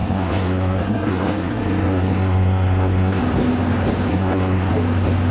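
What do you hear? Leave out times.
Passenger train of green-and-yellow coaches rolling slowly past a station platform, with a steady low hum and the noise of its running.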